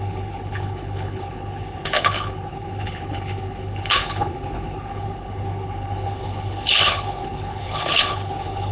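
Whole dry spices, dried red chillies and seeds, dropped by hand into an empty non-stick frying pan, landing in about five short bursts of light ticks and rattles for dry roasting. A low steady hum runs underneath.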